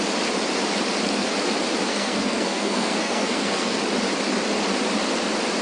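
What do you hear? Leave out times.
Small river waterfall cascading over rocks into a pool: a steady, even rush of water with little low rumble, unchanging throughout.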